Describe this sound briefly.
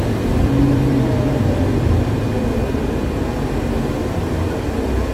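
Mercedes-Benz Citaro G articulated bus's OM906hLA six-cylinder diesel, heard from inside the passenger cabin.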